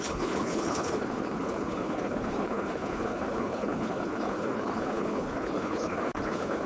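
Steady rushing drone of a charcoal forge fire under an air blower as a knife blade heats in the burning coals, with a sharp click and brief crackle about half a second in.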